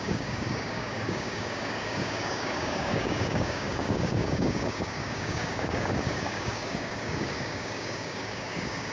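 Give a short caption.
Fire hose nozzle spraying a steady jet of water, a continuous hiss, over the steady running of the fire truck's pump engine.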